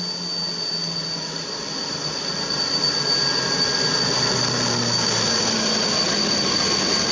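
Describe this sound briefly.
PKP Intercity EP09 electric locomotive and its passenger coaches rolling past along the platform while braking for a station stop.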